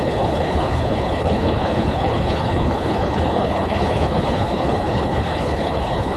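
Steady low rumbling background noise with faint high steady tones and no distinct events.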